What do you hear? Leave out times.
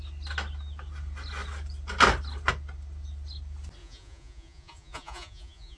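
Chickens clucking in the background, with light knocks as a small mirror is hung on a nail in a mud-plastered wall.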